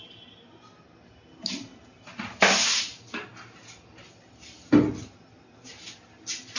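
Kitchen items being put down and picked up on a counter: a short scrape about two and a half seconds in, a sharp knock about five seconds in, and a few lighter clicks.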